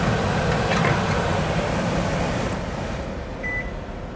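Steady fan noise of a filterless kitchen chimney (range hood), with a sharp click about a second in. The fan noise eases off after about three seconds, and short high beeps from the control panel start near the end.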